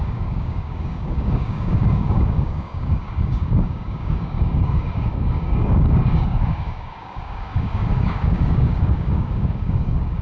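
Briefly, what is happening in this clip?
Airbus A320 jet airliner arriving: a loud engine rumble that swells and fades unevenly.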